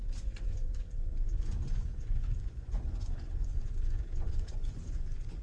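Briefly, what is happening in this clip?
Mercedes motorhome driving slowly, heard from inside the cab: a steady low engine and road rumble with scattered light clicks and rattles.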